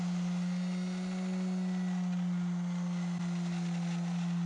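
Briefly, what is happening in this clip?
Small corded electric sander, fitted with a rubber pad and a cloth wetted with surgical spirit, running steadily while it rubs sticky sticker adhesive off a caravan's side panel.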